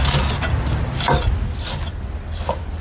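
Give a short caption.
Chef's knife chopping bell peppers on a thick wooden cutting board: irregular knocks of the blade striking the board, a few of them sharper and louder.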